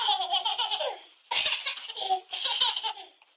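Toddler laughing hard in three bursts, each starting high and falling in pitch.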